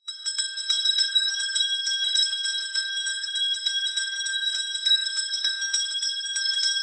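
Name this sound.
bell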